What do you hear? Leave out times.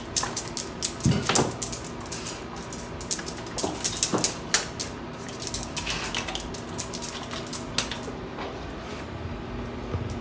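A dog crunching raw celery sticks.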